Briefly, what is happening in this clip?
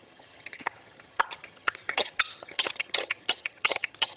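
Baby capuchin monkey making rapid, irregular clicking and smacking mouth sounds as it mouths and nibbles at denim, with a few brief high squeaks scattered among the clicks.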